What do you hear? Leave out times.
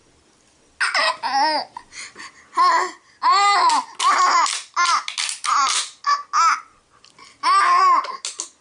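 A baby laughing and squealing in a string of short, high-pitched bursts.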